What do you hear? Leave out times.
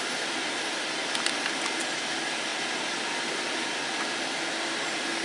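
Steady, even hiss of background room noise.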